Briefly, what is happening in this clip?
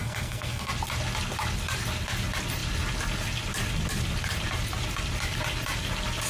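A spoon stirring a thick mayonnaise-and-ketchup sauce in a ceramic bowl.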